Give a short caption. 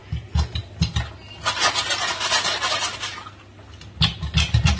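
Hands in rubber gloves cleaning a kitchen sink.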